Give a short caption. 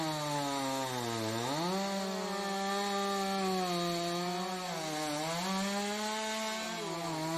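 Powertex petrol chainsaw cutting into a solid block of wood.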